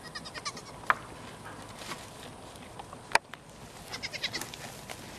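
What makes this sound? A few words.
goat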